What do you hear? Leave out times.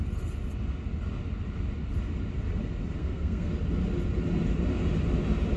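Freight train cars rolling past a grade crossing.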